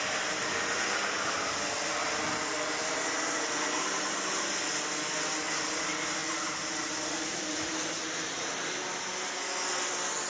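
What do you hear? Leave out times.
A pack of racing karts' two-stroke engines buzzing around the circuit. Many engines overlap, their pitches rising and falling as the drivers accelerate and lift through the corners.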